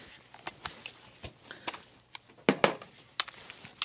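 Irregular metallic clicks and clinks of a socket ratchet and hand tools handled against the engine, with a few louder knocks near the end.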